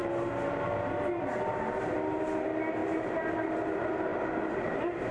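Sendai Subway 1000 series train running, heard inside the car: the Mitsubishi IGBT-VVVF inverter and traction motors whine in several steady tones over the rumble of wheels on rail.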